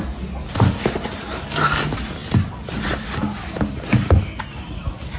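A cardboard water-bottle box and a fabric carrier bag handled on a desk: rustling, with several sharp knocks as the box is pulled out and set down, the loudest about four seconds in.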